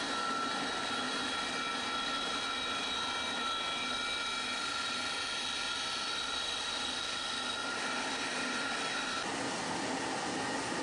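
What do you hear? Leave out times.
Electric woodworking sanding machines running, first a disc sander and later a belt sander: a steady motor hum with the hiss of abrasive on wood. The sound changes abruptly several times as one machine or shot gives way to another.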